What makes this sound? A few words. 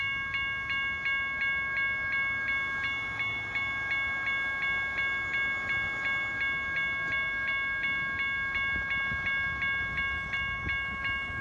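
crossing bell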